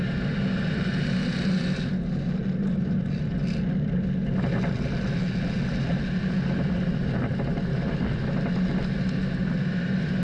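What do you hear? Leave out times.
Dirt-track race car engine running with a loud, steady drone, and a hiss over it that cuts in and out abruptly several times.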